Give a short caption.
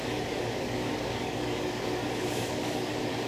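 A steady low machine hum with an even hiss, unchanging throughout, with a few faint light taps.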